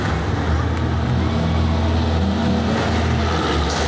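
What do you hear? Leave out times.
Stunt vehicle engine running steadily, a deep drone with little change in pitch.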